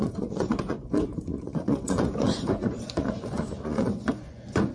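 Plastic action figures being handled on a toy wrestling ring: irregular light clicks, taps and rustles as the figures knock together and against the ring, with sharper knocks about half a second in, around one and a half seconds in and near the end.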